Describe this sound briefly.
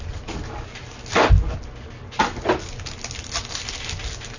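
A few knocks and clicks as a small cardboard card box is handled and opened.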